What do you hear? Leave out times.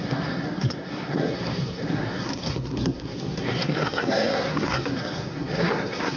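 Handling of a netted lobster pot: the net and rope rustling, with scattered sharp clicks and knocks throughout, over a steady background hiss.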